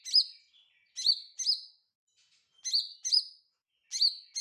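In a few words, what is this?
leafbird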